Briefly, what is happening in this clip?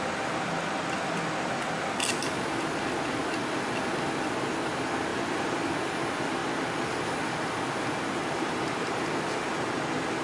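Steady, even mechanical hum of background machinery.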